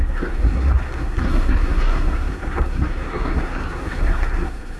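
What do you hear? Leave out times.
Water splashing and lapping around a stand-up paddleboard as it is paddled, heard through an action camera mounted on the board, with wind rumbling on the microphone. The sound rises and falls irregularly.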